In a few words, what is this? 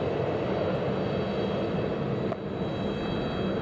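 jet engine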